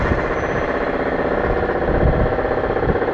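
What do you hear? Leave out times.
Volvo truck's diesel engine idling steadily.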